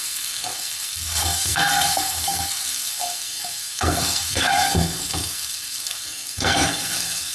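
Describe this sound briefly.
A metal spatula scraping and knocking in a non-stick frying pan, in irregular strokes, as a stir fry of jackfruit seeds is scooped out into a glass bowl. A faint steady sizzle from the hot pan runs underneath.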